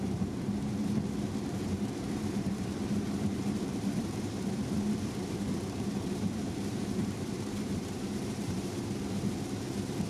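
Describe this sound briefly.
Steady driving noise of a Volvo S90 on a wet road in heavy rain: a low drone of engine and tyres with a steady low hum, over an even hiss of tyre spray and rain.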